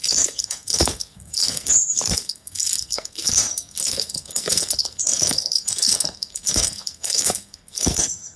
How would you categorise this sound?
Sound effects > Human sounds and actions